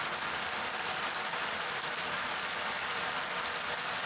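Tamarind pulp with turmeric and salt sizzling steadily as it simmers in a kadhai, the tempering of mustard seeds, dals and chillies bubbling in it.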